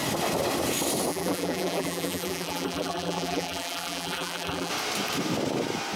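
Izukyu 8000-series electric train running along the elevated viaduct as it arrives at the station. A brief high squeal sounds between about a half and one and a half seconds in, and the running noise then eases off.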